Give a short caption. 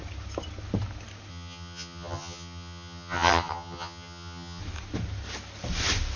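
Scattered clicks, taps and light scrapes of plastic and metal parts being handled while a Husqvarna 44 chainsaw is taken apart around its carburettor, over a low steady hum.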